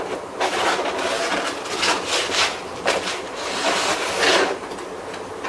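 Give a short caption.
Rustling and sliding scrapes with a few light knocks and clicks: hands handling a Gitzo GT4330LS tripod and its parts.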